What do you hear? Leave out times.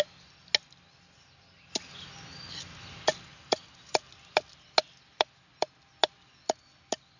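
Wooden pestle pounding red chili into paste in a wooden mortar.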